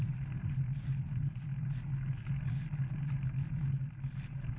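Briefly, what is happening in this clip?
Steady low rumble of a mountain bike riding over a tarmac towpath, picked up by a camera strapped to the rider's chest, with frequent small clicks and rattles.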